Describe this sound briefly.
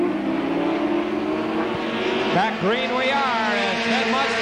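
Several late model stock car engines racing around an oval, their pitch rising and falling as the cars come past.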